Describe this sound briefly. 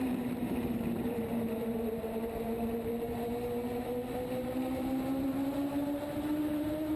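A small oval-track race car's engine, heard from on board at full racing speed.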